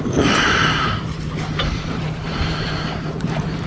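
Hooked dogfish shark splashing at the water surface as it is hauled up on the line, with the loudest splash about half a second in and a smaller one near three seconds. A steady low hum and wind rumble run underneath.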